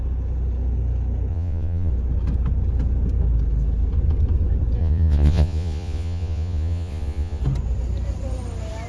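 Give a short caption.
Steady low rumble of a car driving, heard from inside the cabin.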